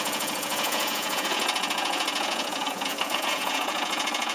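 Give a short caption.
Vibratory compaction bucket on a 0.8 m³ backhoe, vibrating against the soil to compact it, a loud, fast, steady rattling hammer.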